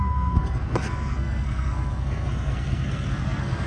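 GM 6.5-litre turbo-diesel V8 of a 1996 GMC Sierra idling steadily with a low rumble, just started after the glow-plug wait. With 390,000 miles on it, it runs well.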